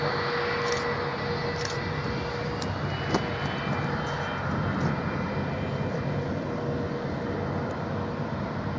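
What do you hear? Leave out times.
Jet engines of a taxiing Boeing 757 airliner running at low power: a steady rush of noise with a thin, steady whine on top.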